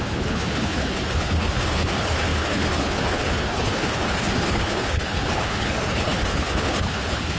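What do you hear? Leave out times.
Creek water rushing down a small rocky waterfall: a steady, unbroken rush of white water.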